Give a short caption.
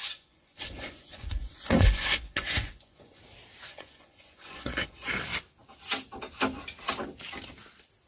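Irregular knocks, clatters and short rustling scrapes of hand work.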